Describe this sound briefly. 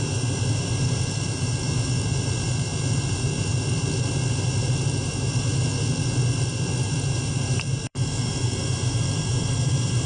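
Small ultrasonic cleaner running with water circulated through its tank by a small pump: a steady low hum under a cluster of steady high whining tones.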